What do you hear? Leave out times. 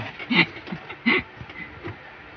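Metal hand tools clinking and tapping against metal.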